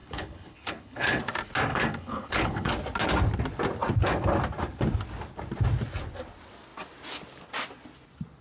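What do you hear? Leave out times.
Riding tack and gear being handled and moved around in a stable locker: scattered clicks and knocks of metal buckles and fittings with rustling.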